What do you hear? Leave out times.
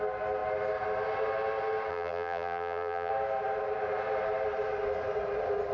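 R class Hudson steam locomotive's whistle held on continuously, several tones sounding together with a slight waver in pitch, over the low rumble of the moving train.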